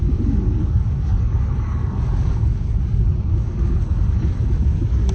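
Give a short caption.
Steady low outdoor rumble.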